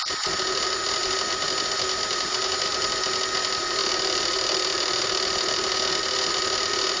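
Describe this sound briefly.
Steady helicopter cabin noise on an open microphone.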